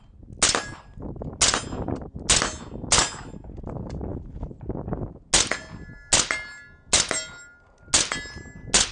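AR-15 rifle chambered in 7.62x39 firing ten aimed single shots in two strings of five, about one a second, with a pause of about two seconds between the strings. A short metallic ring follows each shot of the second string.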